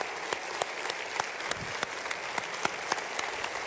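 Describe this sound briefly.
Congregation applauding with sustained clapping.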